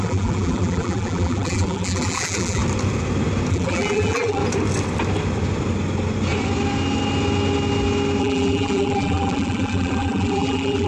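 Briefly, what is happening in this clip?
Komatsu PC200 excavator running steadily as a mini spun-pile rig.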